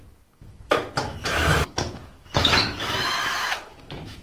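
Cordless drill-driver run in two short bursts of about a second each, backing the screws out of a gypsum-board false-ceiling panel to take it down.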